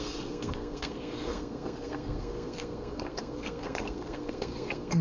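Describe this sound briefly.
A person chewing a soft beef-tongue taco close to the microphone: many small wet clicks and smacks of the mouth, over a steady low hum.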